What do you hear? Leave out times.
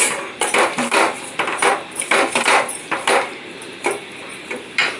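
Steel spoon stirring a wet curry in a metal pan, clinking and scraping against the sides in quick, irregular strokes.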